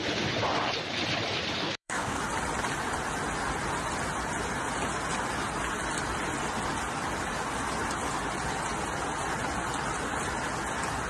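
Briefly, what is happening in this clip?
Heavy hail falling and striking the ground and surrounding surfaces: a dense, steady clatter.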